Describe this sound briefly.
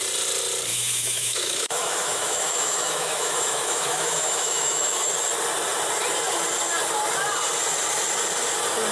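Dental lab model trimmer running, its grinding wheel cutting a plaster model with a low hum and hiss.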